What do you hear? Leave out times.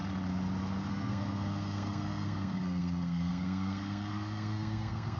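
Kolb ultralight's pusher engine and propeller running steadily as the aircraft taxis on grass.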